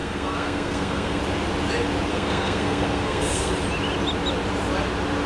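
Interior noise of a New Flyer XDE40 diesel-electric hybrid bus: a steady rumbling drone with a constant low hum running under it.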